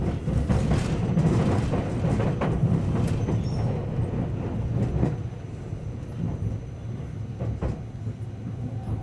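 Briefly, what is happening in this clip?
Inside a moving electric commuter train.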